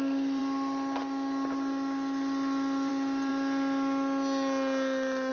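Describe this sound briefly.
Table-mounted router spinning a lock miter bit, a steady whine as a board is fed past the bit on a first, shallow pass.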